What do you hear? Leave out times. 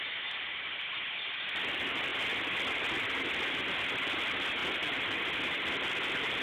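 Fire hose nozzles spraying high-pressure water streams, a loud steady hiss over the running fire engine's pump.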